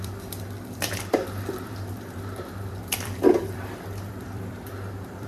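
Pieces of chicken splashing into a large stockpot of boiling stock: a few short wet plops and splashes, the loudest about three seconds in, over a steady low hum.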